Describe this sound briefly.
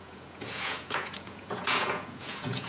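Small plastic toy parts and a wrapper handled on a wooden tabletop.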